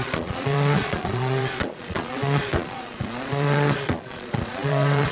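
Mazda RX-7 FD's rotary engine revved hard in quick blips about once a second, each rising and falling in pitch, with sharp exhaust pops and bangs cracking between the revs.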